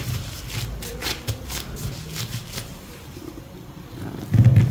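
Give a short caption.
Plastic-gloved hands kneading and dividing bread dough on a silicone baking mat, with faint rustling and a few soft thumps as the dough is pressed and pulled apart.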